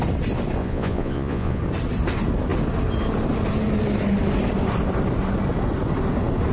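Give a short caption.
Passenger train running at speed, heard from an open coach window: a loud, steady rumble and rattle of wheels on the track.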